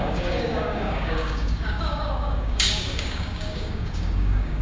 溪湖福安宮, Xihu Township - In the temple
In the temple, Traffic sound
Changhua County, Taiwan, 6 April 2017